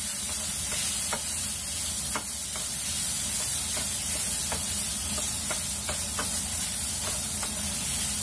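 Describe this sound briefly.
Minced chicken and mixed vegetables sizzling steadily in a hot wok as they are stir-fried until cooked.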